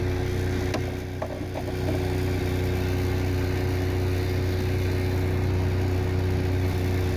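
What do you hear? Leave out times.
An electric boat motor, switched on with one coil from its FET controller and in gear driving the outdrive.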